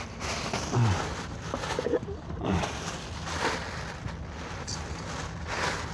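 Thin plastic shopping bag rustling and crinkling as it is handled and opened, with a brief voiced murmur about half a second in.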